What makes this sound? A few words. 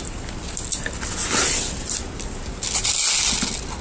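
plastic film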